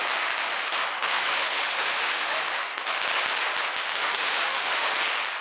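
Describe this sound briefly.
A long string of red Chinese firecrackers going off nonstop, the bangs so rapid they blur into one loud, dense crackling rattle.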